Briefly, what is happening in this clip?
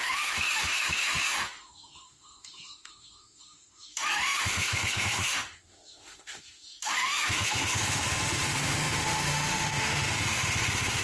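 Single-cylinder four-stroke GY6 scooter engine on its electric starter: two short starting attempts.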